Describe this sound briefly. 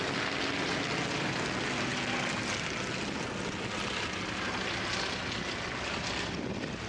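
Propeller drone of a World War I replica biplane's piston engine flying overhead.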